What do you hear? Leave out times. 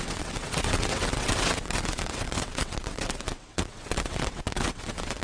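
Wind buffeting the microphone: a rough, crackling rumble.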